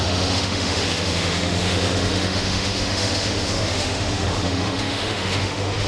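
Racing trucks' turbo-diesel engines running hard at speed, a loud, steady engine drone with a low hum under it.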